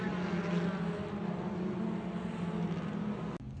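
Dirt-track race cars' engines running hard as the cars lap a clay oval, a dense, steady engine sound from the pack that cuts off abruptly near the end.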